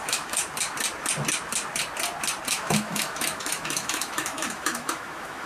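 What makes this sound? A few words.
spoon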